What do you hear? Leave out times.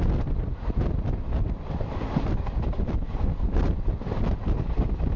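Loud, steady rumble of a moving vehicle, with wind buffeting the microphone and irregular crackles throughout.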